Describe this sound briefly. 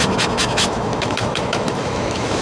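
Hard Parmigiano-Reggiano cheese rasped on a handheld microplane grater over a wooden bowl.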